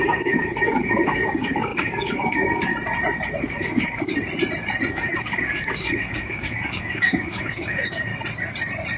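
Light metallic clicking and rattling, several irregular taps a second, from the combine carrying the John Deere 915 platform header.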